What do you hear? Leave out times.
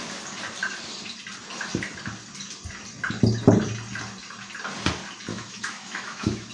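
Wooden rolling pin working oiled dough on an oilcloth-covered table: soft rubbing and rolling, with scattered light knocks as the pin and hands press and shift the dough.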